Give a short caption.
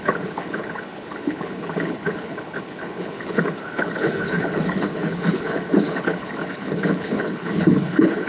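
Water rushing and slapping against the hull of a small sailing dinghy under way through chop.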